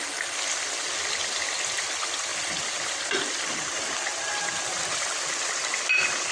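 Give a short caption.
Chicken, onion and capsicum frying in a pan with a steady low sizzle.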